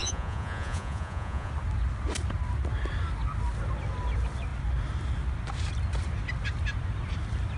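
A golf club striking a ball: one sharp crack about two and a half seconds in. A few faint clicks follow later, over a steady low rumble of wind on the microphone.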